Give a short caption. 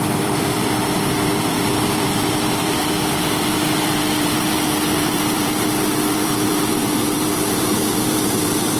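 Claas Lexion 570 combine harvester and a Fendt tractor running side by side in the field as the combine unloads barley through its auger on the move.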